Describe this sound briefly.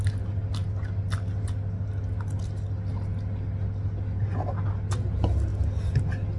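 Close-miked mouth sounds of someone eating spicy carbonara instant noodles and fried dumplings: chewing and slurping with many small, sharp wet clicks scattered throughout. A steady low hum runs underneath.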